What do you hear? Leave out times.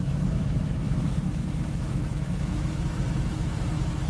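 A 350 GM crate V8 in a pro street pickup idling steadily.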